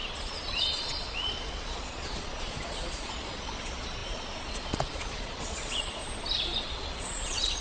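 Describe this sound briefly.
Birds chirping in short, repeated calls over a steady background hiss.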